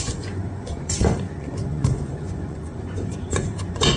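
Silicone spatula scraping and knocking against a stainless steel mixing bowl while gathering soft dough: a handful of separate short scrapes and clicks, the loudest about four seconds in.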